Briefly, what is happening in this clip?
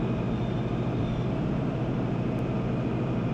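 Freightliner rollback tow truck's diesel engine running steadily.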